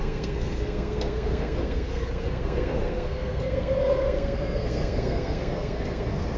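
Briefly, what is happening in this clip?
Taipei MRT train running, heard from inside the passenger car.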